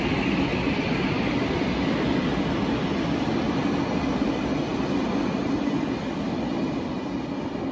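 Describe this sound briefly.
Bucharest Metro train: the traction motors' whine rises in pitch as it pulls away.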